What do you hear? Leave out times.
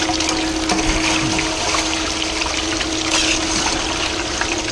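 Water pouring and rushing down a small gold sluice box, over a steady motor hum from the pump that feeds it. A few faint clicks of gravel sound in the flow.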